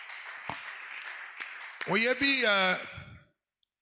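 A man's voice through a handheld microphone: faint breathy noise with a couple of small clicks, then about two seconds in a drawn-out voiced sound with a bending pitch, lasting about a second.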